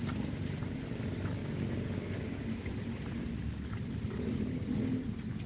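Steady low rumble of motor vehicle engines running.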